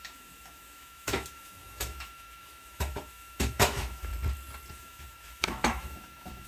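Irregular clicks and dull knocks, several in a row from about a second in and thickest around the middle, over a faint steady high whine.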